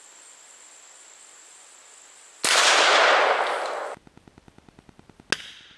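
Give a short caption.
A single shot from a Rossi Circuit Judge revolving carbine firing a .410 000 buckshot shell.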